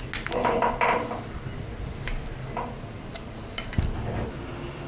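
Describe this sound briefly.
Small handling noises of plastic parts: scattered sharp clicks and taps as a plastic gear on a metal axle and a CD are fitted together.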